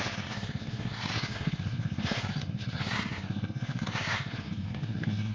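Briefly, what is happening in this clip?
Pitster Pro pit bike's single-cylinder four-stroke engine running at low, fairly steady revs, with repeated crunching of dry leaves over it.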